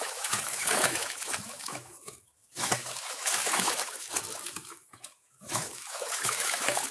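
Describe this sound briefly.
Water from a hand dredge splashing into a bucket through its classifier screen, in about four surges with short breaks between.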